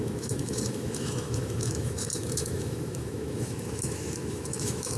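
Cat eating from a bowl of dry kibble: irregular crisp crunching clicks, a few louder ones in the middle and near the end, over a steady low background hum.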